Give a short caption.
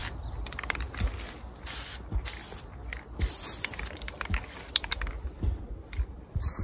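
Aerosol spray-paint can hissing in many short bursts as paint is sprayed onto a ghillie suit.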